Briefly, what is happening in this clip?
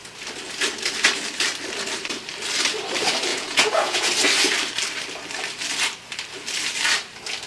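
Christmas gift-wrapping paper being torn and crumpled as presents are unwrapped: irregular crackling rustles, some louder than others.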